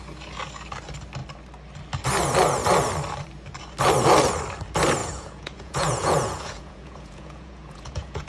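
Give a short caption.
Hand-held stick blender run in short bursts through warm lotion in a stainless steel pot, emulsifying the melted oils and butters with the hot water.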